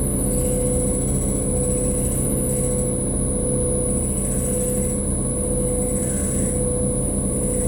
room, Novigrad, Croatia - air conditioning